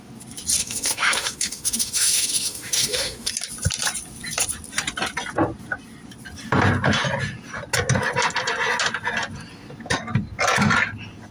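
Small foil Sazón seasoning packet crinkling and being torn open, with scattered light clicks and handling rustle as the powder is shaken out; a couple of louder knocks come about six and a half and ten and a half seconds in.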